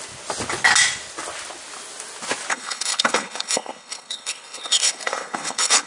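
Footsteps with scattered knocks and clinks over a littered floor, one sharp clink about a second in. A bird chirps faintly near the middle.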